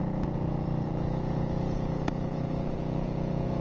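2018 Indian Scout Bobber's V-twin engine with a Vance & Hines exhaust running steadily at highway cruising speed, a continuous loud drone.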